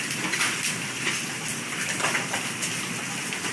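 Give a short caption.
Hailstorm: a steady hiss of rain with hailstones striking the sidewalk and ground in scattered sharp cracks.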